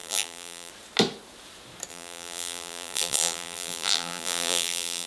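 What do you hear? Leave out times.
Irregular sharp clicks and taps from shoemaking hand tools, lasting pliers and a small hammer working tacks into a leather upper on a shoe last, with soft handling rustle in between.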